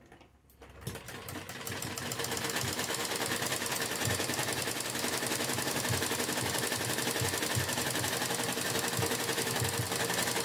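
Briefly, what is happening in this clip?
Sewing machine stitching lace onto fabric.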